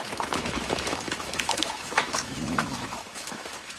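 Brush rustling and twigs snapping as a person pushes through forest undergrowth, among the hoof clatter of a mule train moving about. A short low sound comes about two and a half seconds in.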